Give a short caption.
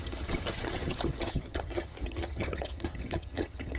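A person chewing a mouthful of thin cauliflower-crust pizza, with irregular crisp crunches from the browned crust.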